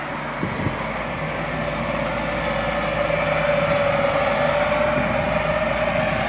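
Vehicle running along a village road, heard from inside: steady engine and road noise that grows a little louder, with a whine rising slightly in pitch and a short knock about half a second in.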